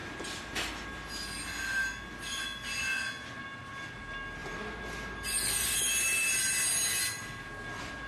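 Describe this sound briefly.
Intermodal freight train rolling through a grade crossing.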